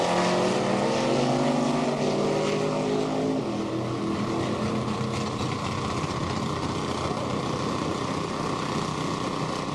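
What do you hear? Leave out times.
Drag racing car engines held at steady high revs on the starting line.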